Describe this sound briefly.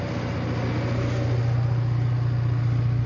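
YuMZ-80 tractor's diesel engine running steadily under load while puddling a flooded paddy, heard close from the cab with a strong low hum.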